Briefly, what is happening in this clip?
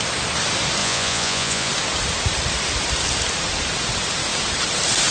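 Steady patter of rain.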